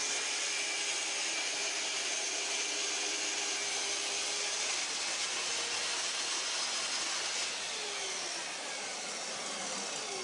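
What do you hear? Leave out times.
Festool TS 55 plunge-cut track saw running and ripping through a board along its guide rail, a steady whine.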